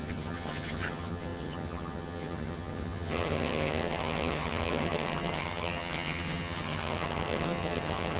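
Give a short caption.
Shallow river water running and gurgling, a steady rushing noise.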